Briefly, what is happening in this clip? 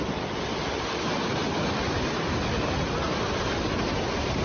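Ocean surf breaking and washing up the shallow beach, a steady rushing wash.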